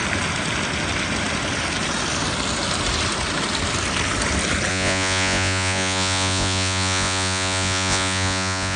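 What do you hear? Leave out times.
Creek water pouring over a low concrete spillway: a steady rushing.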